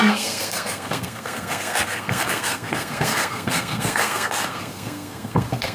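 Pens scratching in irregular strokes as answers are written on the backs of handheld boards, with a short breathy vocal sound near the start.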